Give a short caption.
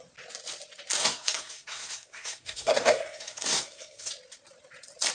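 Plastic food packaging crinkling and tearing as a cling-film-wrapped tray of raw chicken is cut and peeled open by hand, in a string of irregular crackles.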